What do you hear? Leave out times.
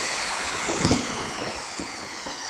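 CD-608 electric balloon inflator's motor winding down after a short timed burst, its whine falling steadily in pitch and fading.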